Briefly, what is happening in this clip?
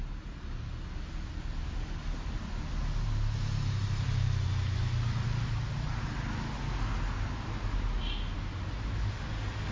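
City street traffic on a wet road.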